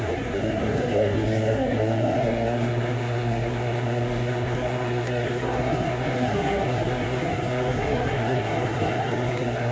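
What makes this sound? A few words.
vehicle engine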